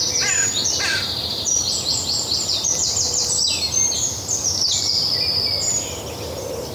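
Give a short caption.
Several songbirds singing at once: fast high trills and twitters overlap throughout.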